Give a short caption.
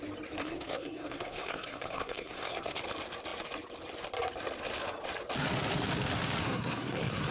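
A plastic courier mailer bag crinkling and crackling as it is handled and torn open.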